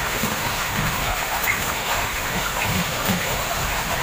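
Water running steadily from a hose into a barrel, an even splashing hiss, with a few faint knocks of a knife cutting fish on a board.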